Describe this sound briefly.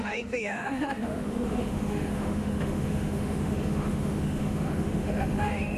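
A boat's engine running steadily with a low hum, along with wind and water noise.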